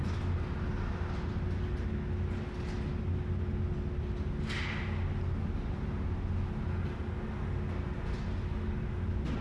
Calgary +15 Steven Ave bridge
sound of the bridge on the +15 walkway Calgary